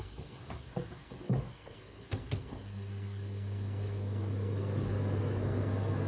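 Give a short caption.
A few light knocks of kitchenware.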